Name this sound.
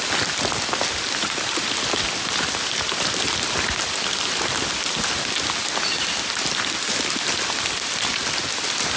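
pattering noise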